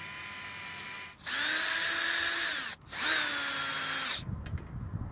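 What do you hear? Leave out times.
Cordless drill with a socket bit driving in the bolts of a lawn mower's plastic air filter base.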